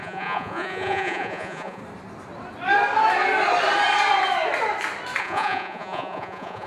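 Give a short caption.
Men's voices shouting and calling out over one another.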